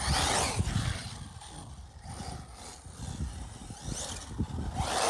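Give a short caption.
ARRMA Typhon V5 RC buggy driven hard across grass: its electric motor and drivetrain whine rises and falls in pitch as it speeds up and passes.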